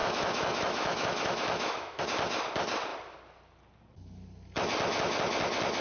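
Rapid strings of shots from a compact all-steel CZ blowback pistol: a long string, a brief one about two seconds in, then after a pause another long string from about four and a half seconds in.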